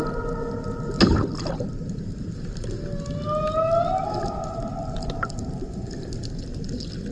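Humpback whale calls heard underwater: long tonal moans with overtones, one held tone fading in the first moments and another rising in pitch about two and a half seconds in, then holding, over a steady low underwater hiss. A short knock sounds about half a second in.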